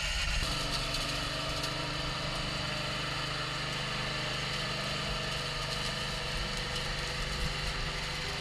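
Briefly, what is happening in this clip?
Petrol lawn mower engine running steadily on a radio-controlled mower.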